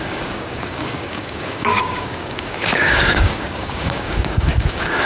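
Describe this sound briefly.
A rake scraping and knocking through a pile of loose soil, with footsteps on the dirt: quiet, irregular scrapes and sharp clicks.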